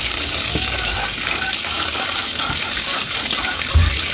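Steady rushing noise like running water, with two dull thumps, the louder one about four seconds in.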